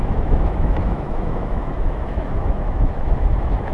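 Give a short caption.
Wind buffeting the camera microphone of a rider coasting downhill on a Trottibike scooter: a steady, rough rumble that keeps rising and falling in loudness.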